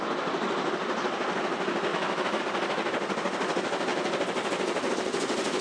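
Class 41 steam locomotive working hard at speed, its exhaust a rapid, steady stream of chuffs.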